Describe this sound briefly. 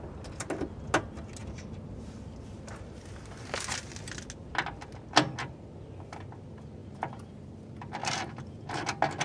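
Socket ratchet clicking in short uneven runs as the 10 mm bolts holding a car's window regulator are backed out, with light metallic clinks of tool and bolts between.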